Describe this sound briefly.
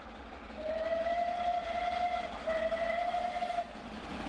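Merchant Navy class steam locomotive 35028 'Clan Line' approaching at speed, its running noise growing steadily louder.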